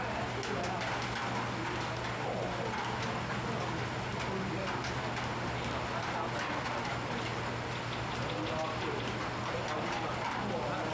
月眉里, Guanshan Township - Rain and Traffic Sound
Rain and Traffic Sound, In the roadside temple
Zoom H2n MS +XY